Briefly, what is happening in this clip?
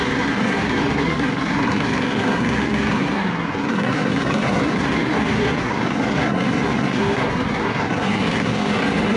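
Snowdog tracked snow machines running through deep snow, the engine note rising and falling repeatedly as the throttle works under load.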